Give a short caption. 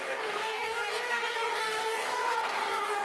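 Several kartcross buggies' motorcycle engines running hard together through a dirt corner, their overlapping high revving pitches wavering up and down.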